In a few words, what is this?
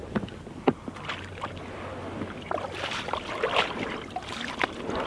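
paddling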